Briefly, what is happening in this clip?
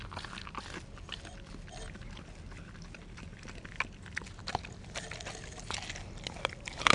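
Australian Kelpie crunching and chewing raw meaty bones right at the microphone, in irregular sharp crunches.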